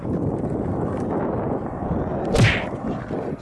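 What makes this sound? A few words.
skateboard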